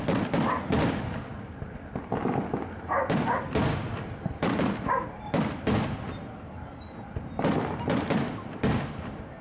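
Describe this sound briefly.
Aerial fireworks shells bursting in quick succession.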